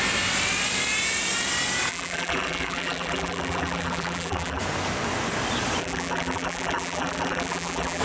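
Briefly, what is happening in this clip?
Road traffic moving over a railroad crossing: cars driving across the tracks.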